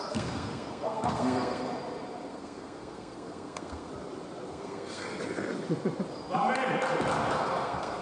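A basketball bouncing on a hardwood gym floor, with several sharp thuds about five and a half seconds in, amid players' indistinct voices echoing in the hall.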